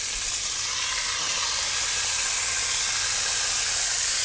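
Redfish frying in hot oil: a loud, steady sizzle, rising slightly in the first second and then holding, over a steady low rumble.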